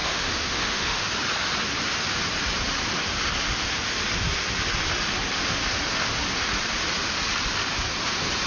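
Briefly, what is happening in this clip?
Small jungle waterfall: two thin streams of water falling onto boulders and splashing into a shallow pool, a steady rushing hiss.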